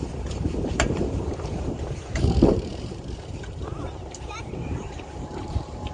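Wind rumbling on the microphone, with faint distant voices and a few sharp clicks. There is a louder burst of noise about two and a half seconds in.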